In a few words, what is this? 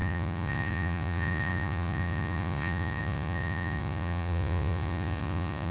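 excavator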